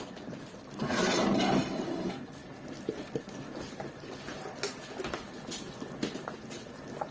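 A large stainless-steel pot of sauerkraut and potato soup bubbling at a boil, with faint scattered pops and crackles. About one and a half seconds in, a louder brief rustling noise swells and fades.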